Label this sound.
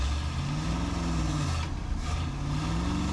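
truck engine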